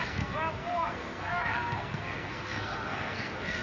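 Distant shouts and calls from players and spectators across a football ground during play: many short, overlapping calls.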